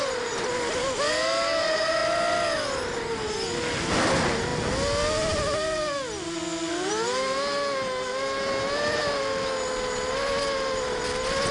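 ImmersionRC Vortex FPV racing quadcopter's electric motors and propellers whining, the pitch rising and falling with the throttle, heard through the onboard camera. A rush of wind noise about four seconds in, and a deep drop in pitch a couple of seconds later.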